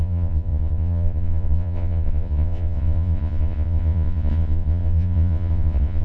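Steady low rumble heard from inside an Airbus A380 rolling down the runway: engine and wheel noise through the airframe. A short high beep sounds near the end.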